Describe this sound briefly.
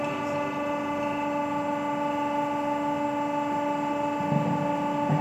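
Automatic tilting permanent-mould casting machine running a dry cycle without metal. It gives off a steady pitched hum from its drive.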